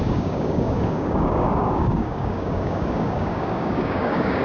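Ocean surf washing and foaming around a camera held at the water's surface, with wind buffeting the microphone.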